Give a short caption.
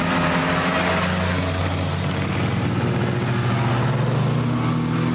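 Vintage racing car engines accelerating hard one after another.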